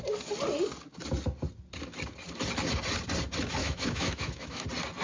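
Cardboard box being handled up close: rapid clicks, knocks and scraping of cardboard against cardboard.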